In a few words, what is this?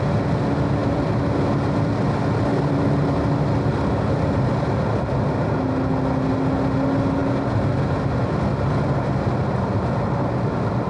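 car engine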